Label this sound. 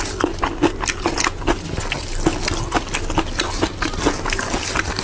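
lettuce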